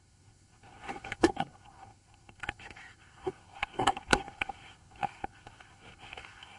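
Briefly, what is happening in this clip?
Rustling and clicking of paragliding harness, buckles and lines being handled close to a helmet or handheld camera.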